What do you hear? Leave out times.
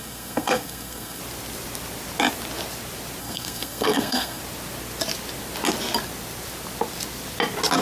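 Wire balloon whisk clinking and tapping against a glass mixing bowl while meringue is mixed into thick matcha batter: scattered, irregular sharp clicks with quiet gaps between.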